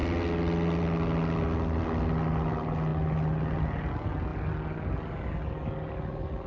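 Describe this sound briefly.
A small plane passes overhead with a droning engine tone that slowly falls in pitch.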